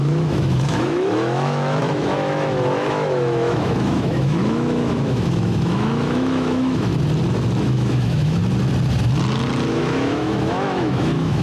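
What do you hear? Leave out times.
A rock bouncer buggy's engine is revved hard over and over as the buggy claws up a slick, muddy hill.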